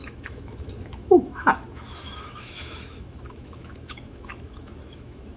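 A person chewing a mouthful of pasta and chickpeas, with soft wet mouth clicks throughout and two brief louder sounds from the mouth about one and a half seconds in.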